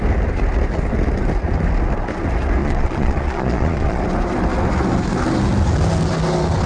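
Steady loud rumble of road and wind noise from a vehicle driving at highway speed, with a lifted pickup truck close alongside.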